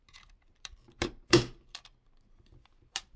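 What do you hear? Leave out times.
Sharp clicks and taps of plastic toy vehicles and packaging being handled, in scattered clusters.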